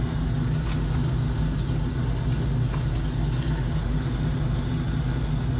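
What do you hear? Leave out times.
Steady low-pitched machine drone, a hum of several even tones, with a couple of faint clicks.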